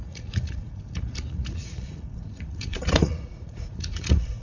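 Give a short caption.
Hand-operated hydraulic crimping tool being pumped to crimp a lug onto a heavy battery cable: a run of uneven metallic clicks and knocks from the handle strokes.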